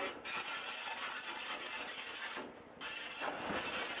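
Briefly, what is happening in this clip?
Diamond file rasping along the edge of a cut pane of window glass in quick back-and-forth strokes, smoothing the edge.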